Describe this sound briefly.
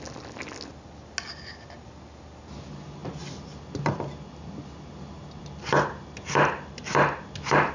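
A chef's knife chops peeled potatoes into bite-size chunks on a wooden cutting board.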